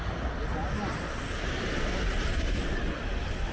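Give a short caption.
Beach ambience: distant chatter of people over a low rumble that swells and fades.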